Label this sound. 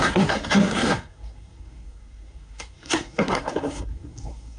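frost eating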